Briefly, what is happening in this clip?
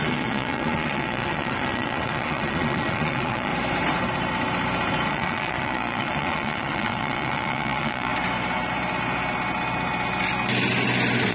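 Hanta F1740C mini asphalt finisher's engine running steadily while working, with the dump truck feeding its hopper alongside.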